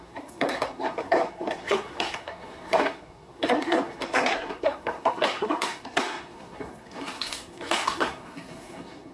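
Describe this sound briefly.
A plastic bag of small sewing-machine accessories crinkling and rattling as it is handled. Knocks come as the plastic sewing machine is shifted on a wooden tabletop.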